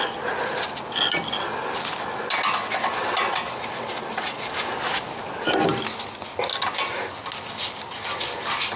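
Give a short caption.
Mostly quiet, with faint scattered metal clicks and taps: a new drilled and slotted brake rotor being seated on the rear hub and its retaining screw threaded in by hand, only snug.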